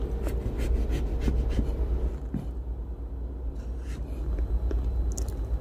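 A kitchen knife cutting a lid out of the top of a kabocha squash: faint scratching with a run of small clicks as the blade works through the hard rind, and a couple more clicks near the end.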